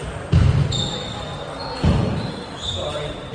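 Table tennis rally ending: a plastic ball knocking off the bats and the table, with two heavier thumps about half a second and two seconds in. Thin high squeaks run through the middle, over the murmur of voices in the hall.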